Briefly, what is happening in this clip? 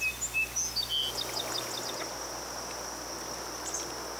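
Insects singing in one steady high trill.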